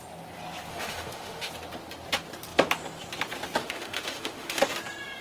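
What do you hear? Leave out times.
Ragdoll kittens playing with a crinkly fabric play tunnel and cardboard tubes.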